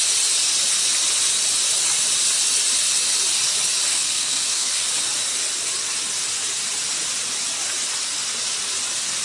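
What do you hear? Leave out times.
A steady, high-pitched insect drone from the forest, swelling slightly and easing off again.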